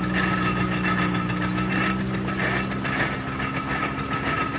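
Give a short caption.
International Harvester Titan 10-20 tractor running as it drives on its steel wheels: a steady engine drone with an irregular mechanical clatter of gears over it.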